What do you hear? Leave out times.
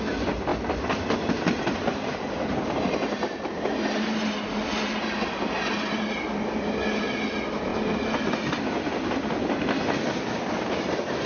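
Freight train rolling past, a steady rumble with the clickety-clack of its wheels over the rail joints.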